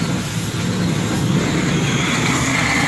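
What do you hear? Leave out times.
Blowtorch running with a steady roar as it is played over a slaughtered goat carcass to singe off the hair.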